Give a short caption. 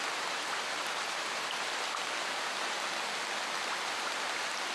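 A steady, even hiss like rain, with scattered faint ticks like drips.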